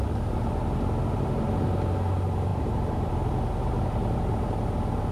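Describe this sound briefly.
Cessna 150's Continental O-200 four-cylinder engine and propeller running steadily at idle, heard from inside the cabin during the landing rollout.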